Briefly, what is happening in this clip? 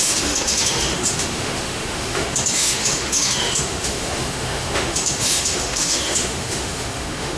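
XY-550 automatic case making machine running.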